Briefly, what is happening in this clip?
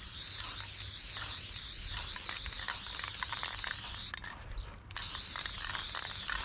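Aerosol spray-paint can hissing in long continuous sprays against a metal wall.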